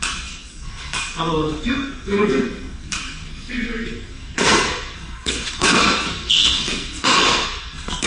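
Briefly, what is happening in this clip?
Pickleball paddles striking a hard plastic pickleball in a quick rally.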